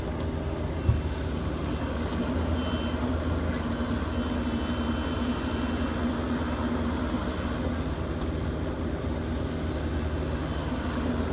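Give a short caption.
Kubota KX121-3 mini excavator's diesel engine running steadily as it digs soil and swings loads into a dump truck.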